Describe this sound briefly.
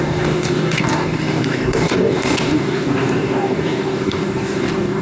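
Running water trickling and pouring over a salmon as it is cleaned, over a steady low hum.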